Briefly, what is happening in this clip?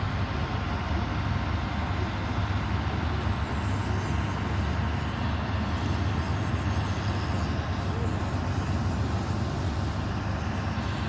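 Steady low rumbling noise with a broad hiss, even in level throughout.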